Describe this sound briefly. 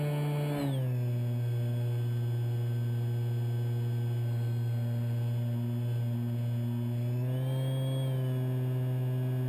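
Scorpion 4020-10 brushless electric motor turning an 11x10 APC propeller on a Kyosho Spitfire 50 EP model plane, heard from a camera in its cockpit.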